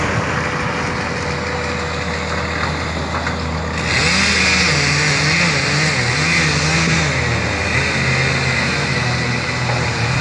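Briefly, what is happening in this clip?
Hydraulic excavator's diesel engine running steadily, with scattered short knocks.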